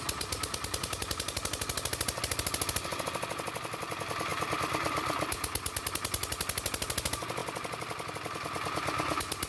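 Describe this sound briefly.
The single-cylinder engine of a Kirloskar 2.5 kVA generator runs steadily on its test run after a full repair, with a rapid, even clatter of firing strokes.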